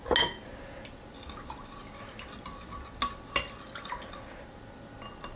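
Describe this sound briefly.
Metal spoon stirring fenugreek powder into a liquid herbal drink in a ceramic bowl, clinking against the dish a few times.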